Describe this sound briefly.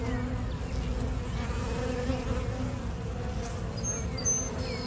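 A honey bee swarm humming steadily at close range: the low, even buzz of many bees as the swarm walks into a new hive box.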